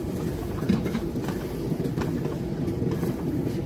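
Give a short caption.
A steady low hum runs throughout, under a few sharp clinks and knocks of utensils against a stainless steel cooking pot.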